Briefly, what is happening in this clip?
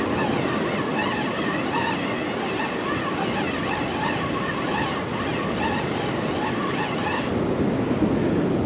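Steady rush of surf on a beach with a fishing reel winding in a heavily loaded line, a faint whine running over the rush.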